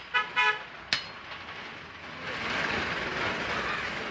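Two sharp chops of a meat cleaver into beef on a wooden block, one at the start and one about a second later, with two short toots of a vehicle horn between them. Then a steady din of street and market noise.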